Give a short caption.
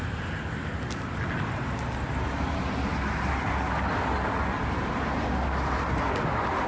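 A road vehicle passing.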